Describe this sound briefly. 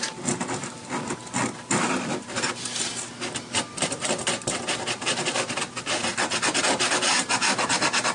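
Book repair knife scraping old paper off the edge of a book's cover board in many quick, short strokes, with a few brief pauses. It is trimming away old acidic pastedown paper so a new endsheet can be attached.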